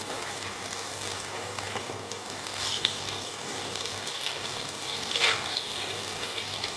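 Chopped cashews, almonds and other dry fruits sizzling in hot desi ghee in a stainless steel kadhai, a steady frying hiss with small crackles, stirred at first with a wooden spatula. A brief rattle about two-thirds of the way through as sliced coconut is tipped in.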